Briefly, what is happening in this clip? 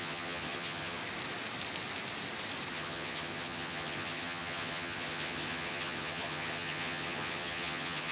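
Steady rain falling, an even hiss of drops with no break or change.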